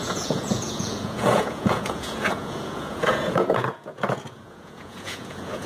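A wooden pallet slat being shifted and set down across a motorcycle tyre on a wooden bench: a handful of knocks and scrapes, the loudest about three and a half seconds in.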